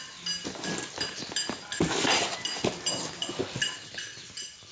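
A cardboard parcel is handled and turned over, with knocks and a louder scrape about two seconds in. Under it, a steady series of short high chirps repeats two to three times a second.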